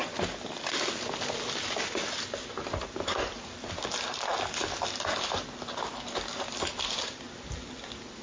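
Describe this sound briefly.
Plastic shrink wrap being torn and crumpled off a cardboard trading-card hobby box, crinkling in irregular bursts of sharp crackles.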